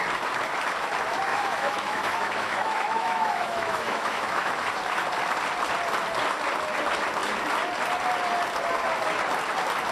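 A crowd applauding steadily, with a few voices calling out over the clapping.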